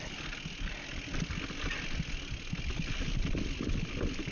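Mountain bike rolling over rough trail: a steady rumble of tyres and frame with many short knocks and rattles, coming thicker in the last second or two.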